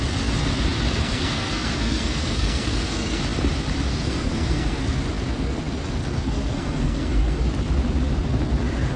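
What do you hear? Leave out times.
Steady low rumble of city street traffic.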